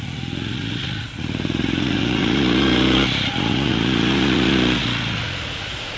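A 2014 Indian Chief Vintage's Thunder Stroke 111 V-twin accelerates away from a stop. Its pitch climbs, breaks briefly twice as the rider shifts up, climbs again, then eases off near the end.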